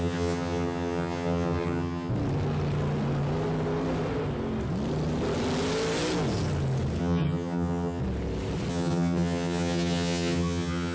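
Off-road race vehicle's engine revving up and down as it races on a dirt track, its pitch climbing and dropping several times in quick succession around the middle.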